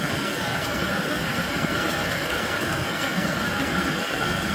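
Brass pressure camp stove burning with a steady hiss under a frying pan, with duck slices sizzling as they are stirred with chopsticks.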